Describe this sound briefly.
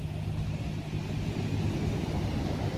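Excavator's diesel engine running steadily with a low hum, over the wash of breaking surf and wind on the microphone.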